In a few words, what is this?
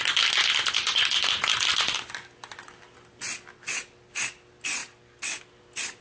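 spray can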